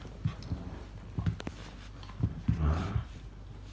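A small dog playing tug-of-war with a plush toy, its paws and the toy scuffling on a rug, with scattered knocks and a louder rough burst about three seconds in.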